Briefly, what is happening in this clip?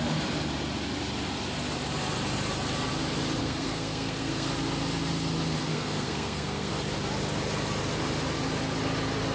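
A FIAT 640 tractor's diesel engine running steadily while it drives a wheat thresher that is threshing wheat. A steady rushing noise from the thresher lies over the engine's even note.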